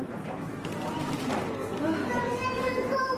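Indistinct voices of people talking in a shop, among them a high-pitched voice.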